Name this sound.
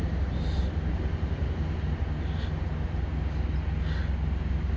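outdoor ambience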